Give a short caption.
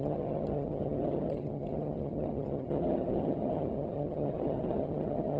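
Wind buffeting the GoPro's microphone: a steady, muffled low rumble with no distinct events.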